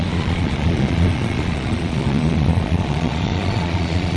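Steady low rumble of a jet airliner climbing away after takeoff, heard from far off and mixed with road traffic noise.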